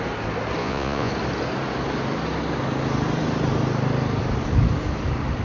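Outdoor background noise: a steady low engine hum of road traffic, with wind rumbling on the microphone from about four and a half seconds in.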